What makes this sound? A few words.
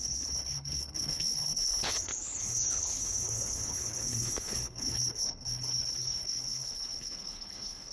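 insect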